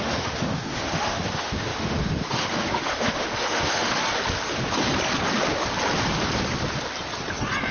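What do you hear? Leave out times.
Wind buffeting the microphone over shallow sea water washing and splashing at the surface, a steady rushing noise that rises and falls.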